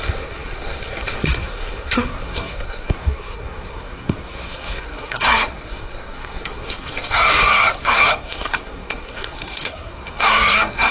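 Ticket machine's banknote acceptor whirring twice, each for under a second, as a 1,000-won note is fed into its slot.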